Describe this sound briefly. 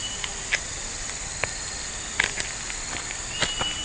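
Steady high-pitched drone of insects, with a few light clicks as the fishing lure and tackle are handled, and two short thin whistles.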